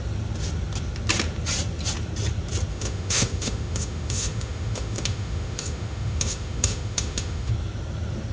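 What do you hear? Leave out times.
Metal spoon scraping and tapping against a stainless mesh sieve while scooping soaked gấc-coloured glutinous rice into a steamer pot, in irregular short scrapes and clicks.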